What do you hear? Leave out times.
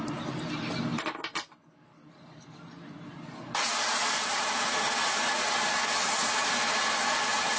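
Sandblaster nozzle blasting abrasive onto a wooden rifle stock inside a blast cabinet.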